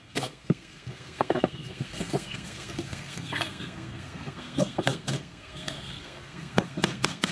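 Hammer driving steel nails into a wooden block: a few strikes in the first couple of seconds, a pause, a couple more, then a quick run of blows near the end.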